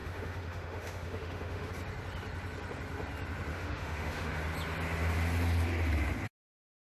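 Roadside highway traffic noise: a steady rumble of passing vehicles that grows louder toward the end as one comes close, then cuts off suddenly near the end.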